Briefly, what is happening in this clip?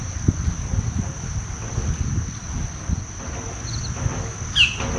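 Birds chirping.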